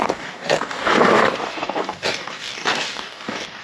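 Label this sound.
footsteps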